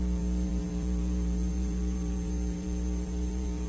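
Low, steady electrical hum with a faint high-pitched whine above it. It does not change throughout.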